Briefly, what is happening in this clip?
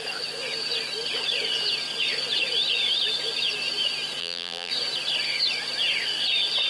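Night insect chorus: crickets holding a steady high trill, with many short chirps layered over it. A faint steady low hum runs underneath.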